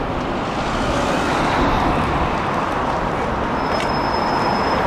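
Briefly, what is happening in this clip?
Steady urban road traffic noise, a constant wash of vehicles.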